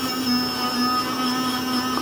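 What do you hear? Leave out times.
Bitvae D2 sonic electric toothbrush running steadily in whitening mode while brushing teeth: a constant buzzing hum with a scrubbing wet brush noise.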